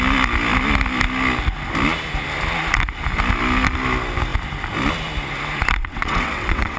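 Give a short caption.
Dirt bike engine revving hard around a motocross track, the revs rising and falling with the throttle, with a few short drops where the rider shuts off for gear changes and corners. Heavy wind rumble on the onboard microphone.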